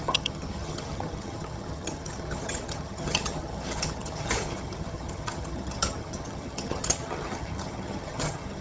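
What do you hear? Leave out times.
Hair-cutting scissors snipping through wet hair, with a comb drawn through it in between: irregular short crisp snips and clicks.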